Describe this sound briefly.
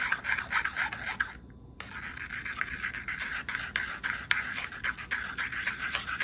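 Pestle scraping rapidly round a mortar, triturating gum acacia powder into Eucerin base cream until the mixture becomes a single smooth substance.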